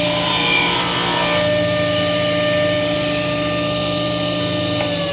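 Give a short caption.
Table saw running with a steady motor whine while a board is cross-cut.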